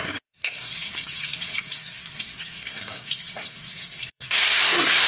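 A low hum with a few faint ticks, then about four and a half seconds in a loud, even sizzle starts suddenly: kangkong (water spinach) frying in hot oil in a pan for adobong kangkong.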